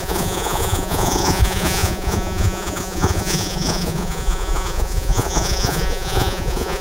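Old orange tabby stray cat purring steadily while its belly is stroked.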